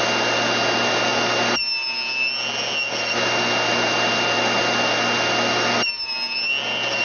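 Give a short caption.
Table saw running steadily while a box-joint jig carries a stack of pine boards through the blade to cut the finger slots.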